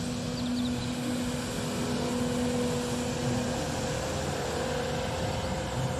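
Street sweeper truck sweeping the road, its engine and rotating gutter broom making a loud, steady drone with a humming tone that drops out about three and a half seconds in.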